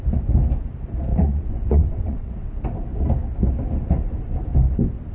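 Irregular light knocks and clicks of wooden clothespins on a wire wreath frame being handled, with the rub of nautical rope being fitted around it.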